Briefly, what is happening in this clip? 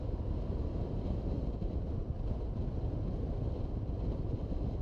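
Suzuki DR650SE's single-cylinder four-stroke engine running steadily as the motorcycle cruises along the road, with a continuous low drone.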